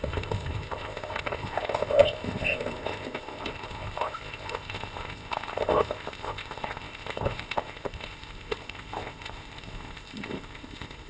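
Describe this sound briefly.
Underwater ambience picked up through a camera's waterproof housing as a spearfisher swims.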